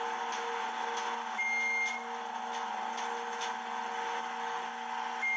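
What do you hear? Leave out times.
Elevator car travelling.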